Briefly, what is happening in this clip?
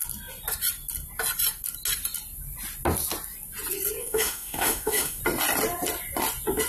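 A wooden spatula scrapes and taps irregularly against a black frying pan while stirring chana dal and whole spices roasting on a low flame. Dry rice grains are poured into the pan.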